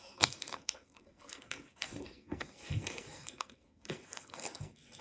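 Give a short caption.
Plastic wrapper of a Balisto chocolate biscuit bar crinkling and crackling in irregular bursts as it is handled and torn open.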